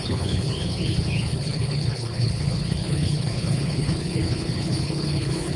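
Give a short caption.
Steady outdoor ambience: insects buzzing with an even high drone over a low steady rumble.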